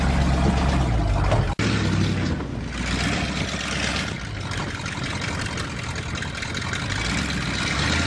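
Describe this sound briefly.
1977 GMC truck's engine running under load, its revs rising and falling several times, heard from inside the cab.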